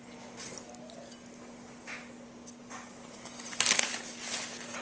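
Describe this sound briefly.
Plastic bag of shredded cheese crinkling in several irregular bursts as handfuls are pulled out and sprinkled over a bowl of beaten eggs. A faint steady hum runs underneath.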